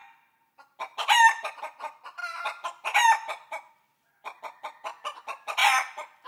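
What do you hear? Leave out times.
Chickens clucking and cackling: runs of quick clucks that each build to a louder squawk, over and over.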